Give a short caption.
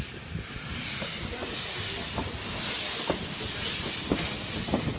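Narrow-gauge steam train moving slowly, heard from inside a coach: a rumble and clatter of wheels on the rails.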